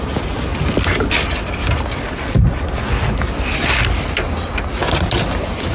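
Rabbits shifting and pattering about on the wire floor of a wooden hutch: scattered light taps and rustles, with one low thump about two and a half seconds in.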